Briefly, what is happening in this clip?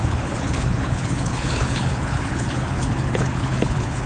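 Steady rush and trickle of running water from a reef aquarium's circulation, with a few faint scattered ticks.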